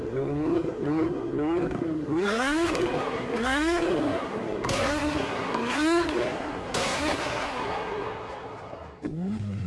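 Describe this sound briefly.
Tuned car exhausts revved hard in a string of short clips, crackling and popping on the throttle: a Toyota Supra first.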